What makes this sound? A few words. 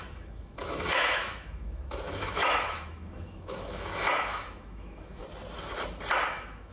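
knife chopping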